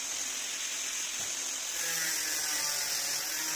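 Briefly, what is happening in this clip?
Handheld power tool with a high, steady whine cutting through a steel drive-rod strip of a PVC balcony door's locking hardware, being trimmed to length.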